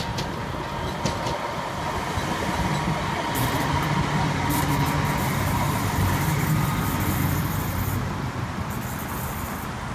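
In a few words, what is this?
tram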